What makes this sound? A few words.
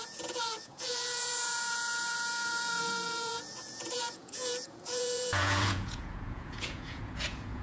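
cordless drill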